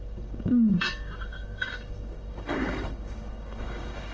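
A metal fork clinks sharply against a plate about a second in, with a smaller clink a moment later. Then come soft rustles of a paper napkin being handled.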